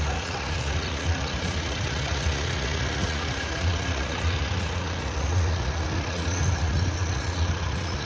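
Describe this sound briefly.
Low, uneven rumble of an idling vehicle engine with steady street noise.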